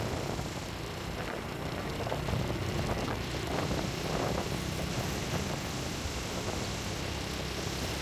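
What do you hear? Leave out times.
Motorcycle riding along a paved road: steady engine and tyre noise with wind rushing over the microphone.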